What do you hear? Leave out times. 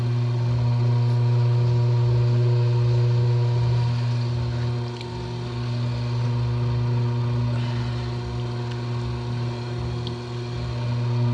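Electric potter's wheel running with a steady motor hum as the clay spins.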